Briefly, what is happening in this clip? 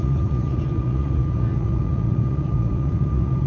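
Airbus A340-300's CFM56 turbofan engines heard from inside the cabin over the wing, running steadily at taxi power: an even low rumble with a thin, steady high whine above it.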